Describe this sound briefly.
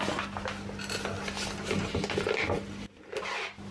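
A silicone piping bag rustling and flapping as hands open it and fold its top over the rim of a drinking glass, with light taps of the glass on a wooden board.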